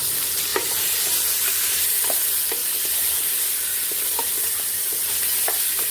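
Chicken pieces sizzling as they fry in oil with onions in a metal pot, stirred with a wooden spoon that knocks against the pot several times.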